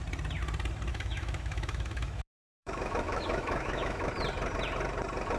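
Diesel engine idling steadily with a rapid clatter, briefly cut off for a moment about two seconds in. Birds chirp faintly in the background.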